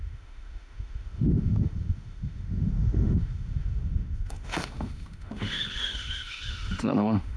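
Low knocks and rumbling handling noise on a plastic kayak, a sharp click about four and a half seconds in, then a steady high buzz from the spinning reel over the last two seconds, with a short voiced exclamation near the end as a fish is hooked.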